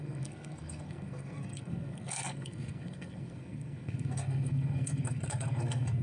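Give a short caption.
Wood fire burning under a metal griddle, with a steady low background and scattered sharp crackles and pops.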